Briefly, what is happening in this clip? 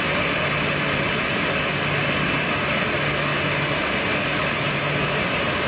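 Boeing 737-800's CFM56-7B turbofan engines idling on the ground.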